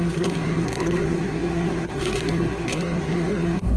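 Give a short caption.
Steady hum of lab equipment with a few light plastic clicks from a hand-held micropipette.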